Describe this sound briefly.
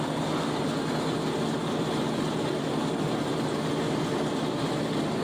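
Tractor engine driving a Fimaks MC10X single-row forage harvester as it cuts and chops standing corn for silage, a loud, steady mechanical running.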